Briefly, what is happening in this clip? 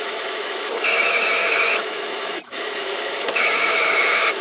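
Metal lathe running and cutting a brass rod.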